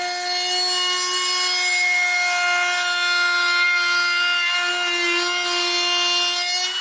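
Ridgid trim router running with a 1/4-inch roundover bit, rounding over the edges of a wooden handle: a steady high whine that starts abruptly and eases slightly near the end.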